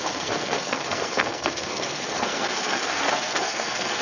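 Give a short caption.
V-22 Osprey's turboshaft engines running on a carrier flight deck, a steady high whine over engine and rotor noise.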